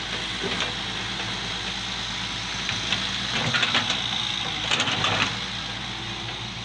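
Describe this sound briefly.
Volvo EW145B wheeled excavator's diesel engine running under work as it digs, with a steady hiss over the engine and a few sharp knocks as the bucket and arm move through the soil.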